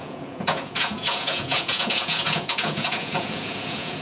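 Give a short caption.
Metal clanks as a kadai is handled with pan tongs.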